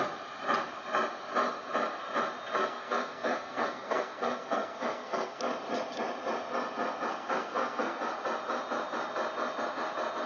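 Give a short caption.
Sound decoder (QSI Magnum) in an O-scale Santa Fe 2-10-4 steam locomotive model playing a Santa Fe steam whistle: two long blasts.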